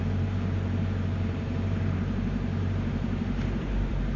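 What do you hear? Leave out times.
Kubota KX121-3 excavator's diesel engine running steadily.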